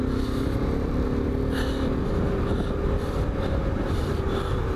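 KTM 390 Adventure's single-cylinder engine running at a steady speed under way, over a loud steady rush of wind and road noise.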